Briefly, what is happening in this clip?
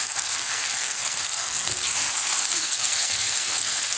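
Chicken pieces sizzling steadily in hot oil in a wok as a wooden spatula stirs and turns them, with scattered soft knocks of the spatula against the pan.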